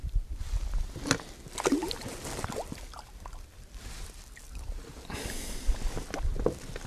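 Handling sounds aboard an inflatable boat: several light knocks and clicks against the boat and tackle, with some rubbing and a brief hiss a little past halfway, as a caught crucian carp is put away and the bait pots are handled.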